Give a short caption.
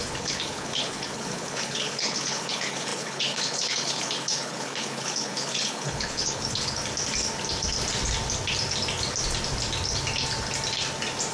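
Batter fritters frying in hot oil in a frying pan: a steady sizzle dense with small pops and crackles.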